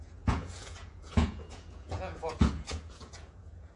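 A basketball bouncing hard on a concrete driveway: three loud bounces about a second apart, the third followed closely by a lighter one. A brief voice sounds between the second and third bounces.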